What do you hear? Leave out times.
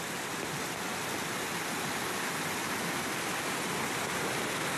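Waterfall.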